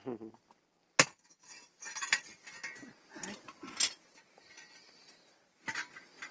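Iron forge tools clinking and knocking against a steel anvil plate: about five sharp metallic strikes at irregular intervals.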